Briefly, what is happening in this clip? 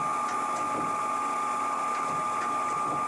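1997 Bridgeport Powerpath 15 CNC lathe powered up and running, giving off a steady mechanical whine made of two constant tones over a light machine hum.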